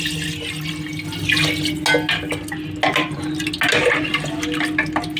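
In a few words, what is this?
pouring water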